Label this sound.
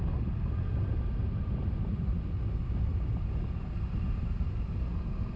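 motorcycle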